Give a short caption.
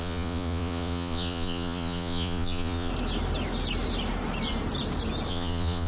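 Steady low rumble of a car moving slowly, heard from inside the cabin.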